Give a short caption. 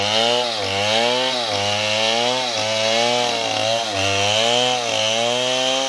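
Two-stroke chainsaw under load, ripping lengthwise through a large log.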